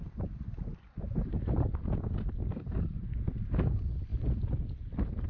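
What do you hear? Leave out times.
Wind buffeting the camera's microphone in a loud, gusty low rumble.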